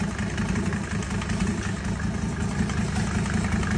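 Car engine running at a steady idle while hanging from an engine hoist, lifted partly out of its engine bay.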